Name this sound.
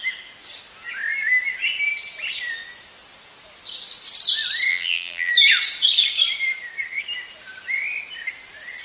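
bird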